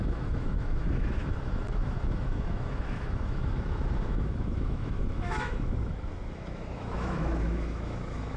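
Motorcycle on the move: engine running under a steady rumble of wind and road noise on the microphone. A single short, high toot sounds about five and a half seconds in.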